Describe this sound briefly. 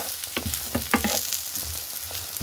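Sliced onions sizzling in hot oil in a frying pan.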